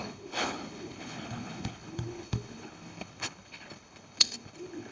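Hands handling the plastic gearbox block of an LGB model locomotive: a few faint small clicks and one sharper click about four and a half seconds in, with a breath near the start.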